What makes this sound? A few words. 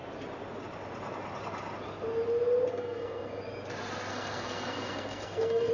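siren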